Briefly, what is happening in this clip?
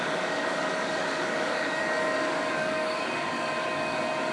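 Union BFT 90/3 horizontal boring mill running: a steady mechanical whine made of several tones that come and go as its drives work.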